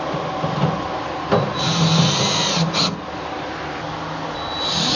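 Right-angle drill driving pan-head screws into wooden framing: two runs of the motor's whine, about a second each, one about two seconds in and one near the end, with a brief burst just after the first.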